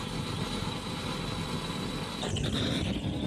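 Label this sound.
blowtorch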